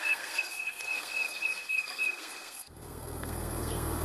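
A run of short high chirps at one pitch, about four a second, from an insect or bird in the dry bush. It cuts off about two and a half seconds in, and a low steady hum takes over and grows slowly louder.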